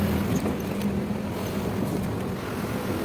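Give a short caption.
A bus running along a paved road, heard from inside the cabin: a steady low engine hum over the rush of tyres and road noise.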